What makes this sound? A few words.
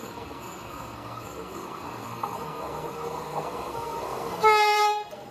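train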